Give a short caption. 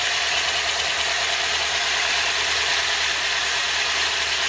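Freshly rebuilt Ford 2.0 Pinto four-cylinder engine idling steadily. Its valve clearances are only on a first setting, and the owner finds it a little tappy.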